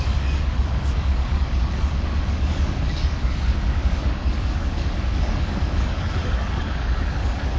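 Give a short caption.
Freight train of ethanol tank cars rolling past at close range: a steady low rumble of steel wheels on the rails.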